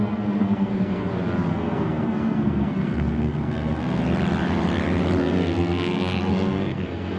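Several small racing motorcycles at high revs, overlapping engine notes sweeping up and down in pitch as they go by.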